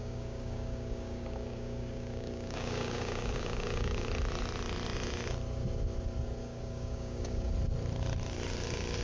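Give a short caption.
Dual-speed bench buffer motor running steadily with a wire wheel brush spinning on its shaft.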